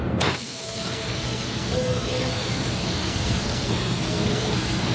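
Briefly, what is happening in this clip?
Gravity-feed compressed-air paint spray gun hissing in long, steady passes as paint is sprayed onto a car's front end.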